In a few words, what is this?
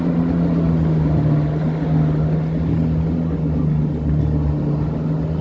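jet ski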